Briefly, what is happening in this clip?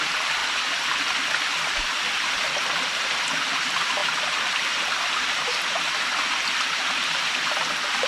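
Small forest stream running steadily.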